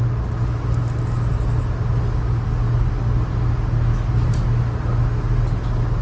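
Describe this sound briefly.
Steady low hum of a running vehicle.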